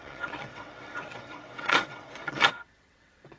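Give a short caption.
Janome Memory Craft 5900 QC computerised sewing machine stitching.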